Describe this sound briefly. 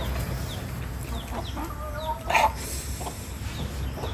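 Chickens clucking in the background over a steady low hum, with faint small bird chirps.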